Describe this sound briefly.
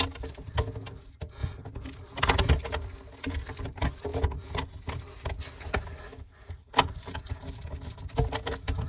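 Gloved hands fitting black plastic drain pipe fittings (elbow and trap) together under a kitchen sink: irregular rubbing, scraping and small plastic knocks.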